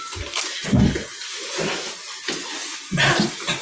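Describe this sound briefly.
Scattered light knocks and clatter, about half a dozen at irregular intervals, as objects are handled.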